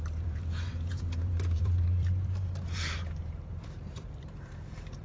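Low rumble of a vehicle engine, swelling to its loudest about two seconds in and fading out by about four seconds, over a steady low hum, heard from inside a car. A brief high hiss comes about three seconds in.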